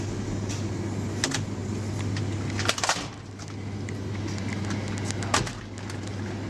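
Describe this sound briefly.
Rustling and crinkling of plastic food packaging and handling noise.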